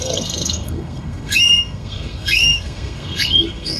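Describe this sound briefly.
Canary chirping.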